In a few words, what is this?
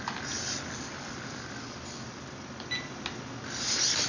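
servo motor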